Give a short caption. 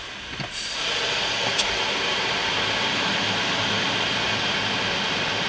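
MiG-29 jet fighter in flight: its twin turbofan engines and rushing air make a steady, loud noise.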